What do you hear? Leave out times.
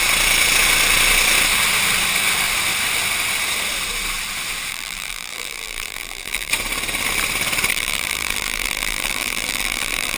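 Go-kart engine running at racing speed on the onboard camera, its sound rising and falling with the throttle through the corners, under a steady hiss of water spray from the tyres on the wet track.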